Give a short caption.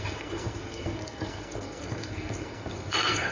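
Cashews, almonds and raisins frying in a little ghee in a nonstick frying pan.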